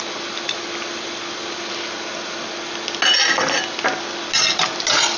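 Metal slotted spoon scraping and clanking against a steel pot while boiled chicken pieces are fished out of simmering broth, over a steady low hiss. A burst of scraping comes a little past halfway, then two sharp clanks.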